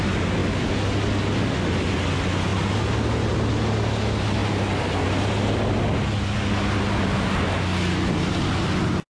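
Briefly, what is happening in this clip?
Jet ski engine running steadily at speed, a droning hum with a slight wavering in pitch, under heavy wind on the microphone and rushing water spray.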